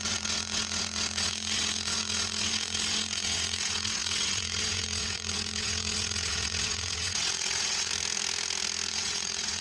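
Milwaukee cordless impact wrench hammering nonstop on a rusted, heat-smoking U-bolt nut to break it loose. It is a steady, loud rattle, and its low hum drops off about two-thirds of the way through.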